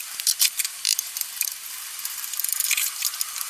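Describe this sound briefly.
Scattered scratching and clicking as the rusty parts of an old Stanley Bailey No.5 hand plane are handled and scrubbed.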